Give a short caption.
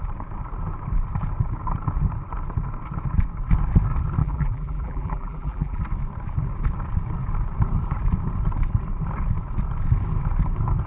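Mountain bike riding over rough, muddy grass trail, heard through a bike-mounted action camera.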